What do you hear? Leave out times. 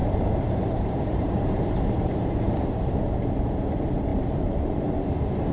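Steady engine and road noise inside a semi truck's cab cruising at highway speed, an even low rumble with no distinct events.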